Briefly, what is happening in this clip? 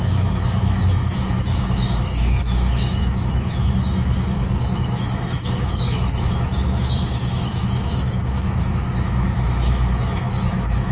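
Birdsong with many short, quick chirps, played from a bird video for cats through an Acer tablet's speaker, over a steady low hum.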